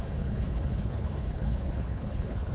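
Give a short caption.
Steady low rumble of a vehicle driving on a dirt road, heard from inside the cabin: engine and tyre noise, with a few faint ticks.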